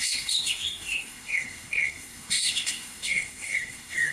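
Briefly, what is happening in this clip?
Cucak ijo (greater green leafbird) singing vigorously: a fast, continuous run of short chirps and downward-sweeping whistled notes, in phrases broken by brief pauses.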